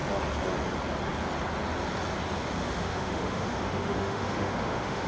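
Steady road traffic noise: an even, low rumble of passing vehicles with no distinct events standing out.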